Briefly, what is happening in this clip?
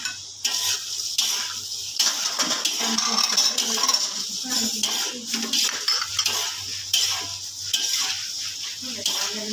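Slotted metal spatula scraping and knocking irregularly against a large metal wok while stir-frying snow peas and shrimp. A steady hiss of frying runs underneath, and there are a few sharper clanks.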